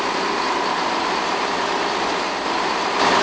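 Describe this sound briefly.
Heavy truck's engine running under load in a steady, noisy drone.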